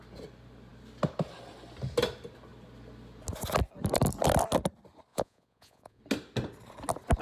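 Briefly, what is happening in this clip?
Handling noise.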